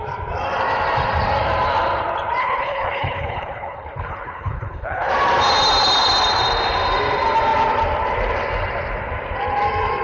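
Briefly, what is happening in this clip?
A handball bouncing repeatedly on an indoor court floor, among players' voices.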